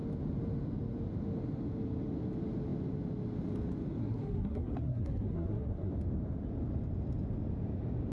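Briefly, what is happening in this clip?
Jet airliner heard from inside the cabin during the landing roll-out: a loud, steady rumble with several tones gliding slowly downward as the aircraft slows.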